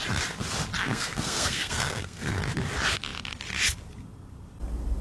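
Close, scratchy rubbing and rustling of a cotton swab working inside a kitten's ear, coming in uneven strokes for about four seconds. A steady low hum follows near the end.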